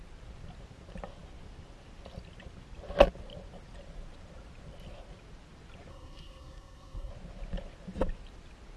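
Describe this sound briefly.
Underwater recording: a low, muffled wash of water with a few faint clicks and some sharp knocks.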